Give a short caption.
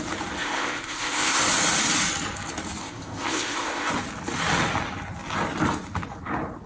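A sponge soaked in dish soap and washing powder being squeezed and kneaded in a sink of sudsy water: wet squelching and sloshing of thick lather, with foam dripping back into the basin.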